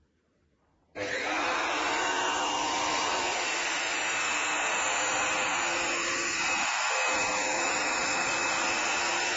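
DeWalt DWS780 12-inch sliding miter saw, fitted with a Freud 120-tooth thin-kerf carbide aluminum blade, cutting slowly through a lubricated 2-inch solid aluminum bar. It is a steady, loud whine with a few high ringing tones held throughout, and it starts abruptly about a second in after near silence.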